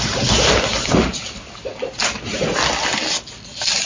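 Fabric of an IKEA LÖVA leaf canopy rustling and sliding in the hands as its stem is snaked through, in uneven bursts, with a sharp knock about a second in.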